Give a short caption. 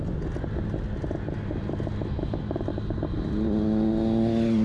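Wind buffeting the microphone with a fluttering rumble.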